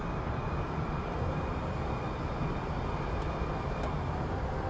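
Steady, even rumble of traffic, a city street's background hum with no distinct events.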